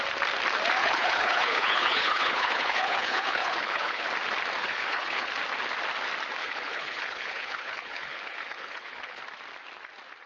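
Crowd applauding and cheering, with a few shouts a second or two in. The applause fades out steadily and stops near the end.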